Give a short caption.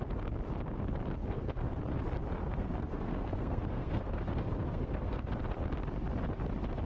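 Motorboat engine running steadily under way.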